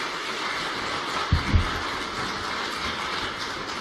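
Audience applauding steadily, with two low thumps about halfway through.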